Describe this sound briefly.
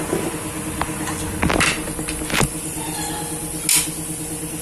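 Ground whole spices and bay leaves frying in hot oil in a non-stick frying pan, giving about eight sharp pops and clicks at irregular intervals over a steady low hum.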